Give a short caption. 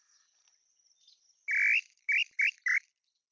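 Tataupa tinamou calls.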